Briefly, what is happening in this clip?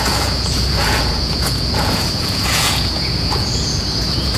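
Steady high-pitched drone of insects, with scattered short rustles and crackles of dry leaf litter being disturbed by hands digging on the forest floor.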